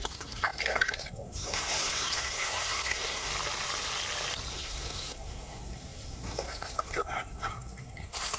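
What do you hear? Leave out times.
Chital fish pieces sizzling and spitting in hot oil in a wok, with a metal spatula scraping against the pan as they are turned. The frying hiss breaks off abruptly at a couple of cuts.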